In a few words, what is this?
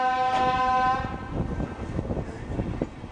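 train horn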